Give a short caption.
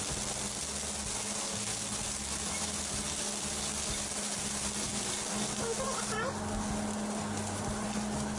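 Hot oil sizzling in a small rectangular frying pan as imitation crab sticks and corn kernels fry.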